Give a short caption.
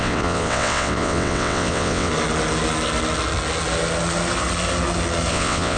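Pressure-washer engine running steadily, its pitch wavering slightly, under the hiss of a rotary surface-cleaner head on a pole spraying clay roof tiles.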